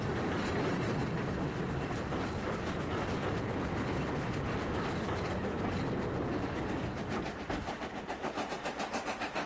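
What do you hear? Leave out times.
Taff Vale Railway 85, an 0-6-2 steam tank engine, working hard up a steep bank: a fast, steady beat of exhaust with the coaches rolling over the rails behind.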